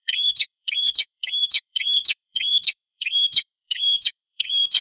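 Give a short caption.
Prinia (prenjak) calling.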